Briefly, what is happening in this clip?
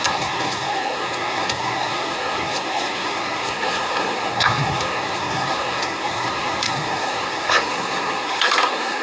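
Scattered small clicks and taps of metal parts being handled as a carburetor and its air box are fitted together by hand.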